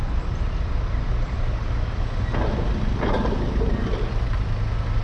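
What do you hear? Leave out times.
Steady low rumble of a car's engine and tyres heard from inside the cabin as it drives slowly.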